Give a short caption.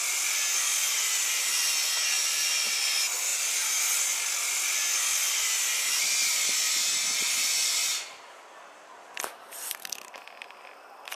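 Metal grinder cutting through a steel wheel clamp.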